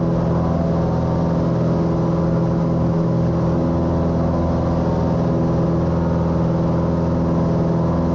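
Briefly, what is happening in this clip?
Cessna 182's six-cylinder piston engine and propeller droning steadily at takeoff power, heard from inside the cabin, through the takeoff roll and climb-out.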